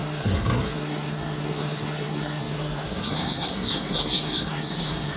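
Birdsong played through a TV's speakers from a bird video for cats: a run of quick high chirps through the middle, over a steady low hum. Two short knocks come about half a second in.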